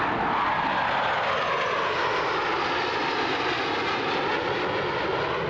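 Jet engines of a McDonnell Douglas F-4S Phantom II and two Grumman F-14A Tomcats flying by in formation: a loud, steady rush of jet noise. A hollow whooshing tone sweeps down and then back up as the jets pass.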